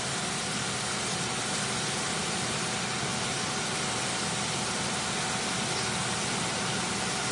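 Steady machine noise: a constant low hum and whoosh with a faint high whine, unchanging throughout, like a running fan or motor.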